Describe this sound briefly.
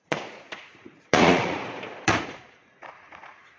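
Sky-shot aerial fireworks bursting one after another.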